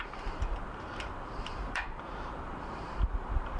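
Spoke key turning spoke nipples while truing a bicycle wheel: two sharp clicks about two seconds apart, with a few fainter ticks, over a low background rumble.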